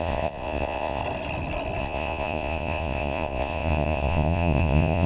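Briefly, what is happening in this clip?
Mountain bike riding a dirt singletrack, heard from a camera mounted on the bike: knobby tyres rolling over dirt and loose rock, the bike rattling, and wind rumble on the microphone.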